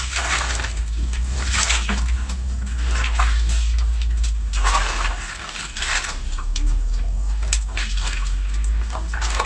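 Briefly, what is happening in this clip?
Water running and splashing in irregular surges, over a steady low rumble.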